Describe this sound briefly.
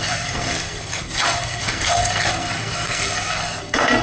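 Whole spices and garlic cloves rattling and scraping in a nonstick frying pan as they are tossed and dry-roasted, with a faint sizzle and a few sharp knocks of the pan.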